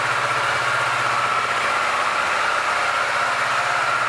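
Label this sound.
motorcycle engine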